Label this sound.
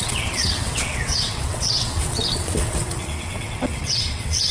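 bird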